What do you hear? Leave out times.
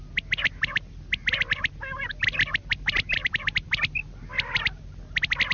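Game-bird calling track.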